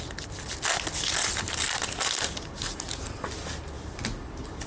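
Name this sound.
foil wrapper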